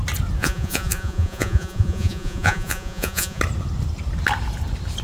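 Wind buffeting the microphone as a steady low rumble, with scattered light clicks and taps and one sharper tap a little after four seconds in.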